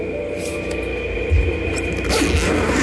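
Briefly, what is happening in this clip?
A power-tool kit box being opened and its contents handled.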